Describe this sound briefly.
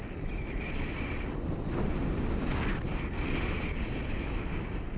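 Wind buffeting the microphone of a handheld camera in paraglider flight: a steady, low rumbling rush of air.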